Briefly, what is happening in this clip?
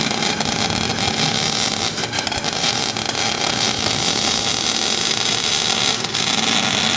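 KUKA welding robot's MIG torch welding a joint on a steel square-tube truss.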